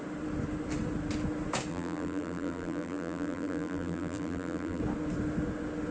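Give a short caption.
Rice vermicelli being stir-fried in a wok: a spatula and chopsticks scrape and toss through the noodles, with a few sharp clicks of the utensil against the pan. Underneath runs a steady mechanical hum with a constant low tone.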